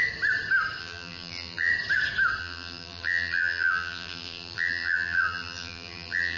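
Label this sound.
bird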